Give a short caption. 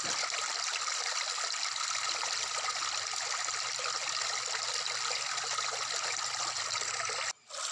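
Water running and splashing over stones in a shallow rocky stream, a steady even rush.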